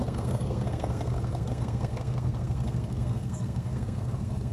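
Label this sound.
car engine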